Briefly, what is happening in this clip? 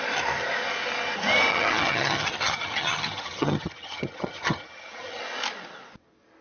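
Electric hand mixer whipping cream in a glass bowl.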